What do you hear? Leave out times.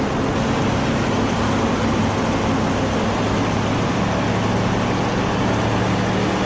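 Donzi powerboats' engines running flat out at high speed.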